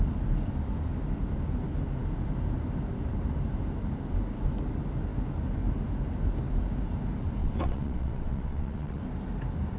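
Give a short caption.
Car interior road and engine noise while driving.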